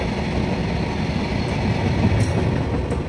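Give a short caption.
Indian Railways goods train of open-top freight wagons rolling past close by: a steady heavy rumble with scattered clicks of wheels over rail joints.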